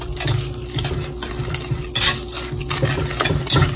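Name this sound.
whisk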